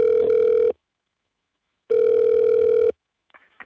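Telephone ringback tone heard down the line as a call is placed: two steady tones about a second long, a second apart. A click and faint line noise follow near the end as the call is picked up.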